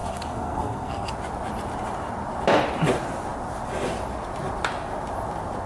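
Hands working in close at an ATV's engine toward the spark plug, giving a few light knocks and clicks. The sharpest comes about two seconds in, over a steady background hiss.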